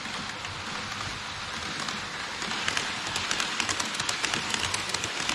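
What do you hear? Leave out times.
HO scale model trains running over KATO Unitrack across a model truss bridge.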